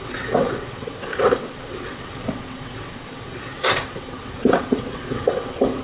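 A hand digging through microwaved cornstarch chunks in a plastic tub, the dry, chalky chunks clicking against each other and the container and crumbling. There are sharper snaps about three and a half and four and a half seconds in.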